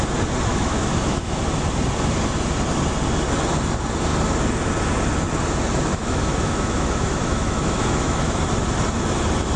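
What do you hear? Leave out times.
Helicopter in flight heard from inside the cabin: a loud, steady rush of rotor and engine noise with a faint steady whine under it.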